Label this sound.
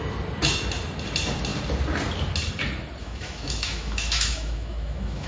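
bicycle cable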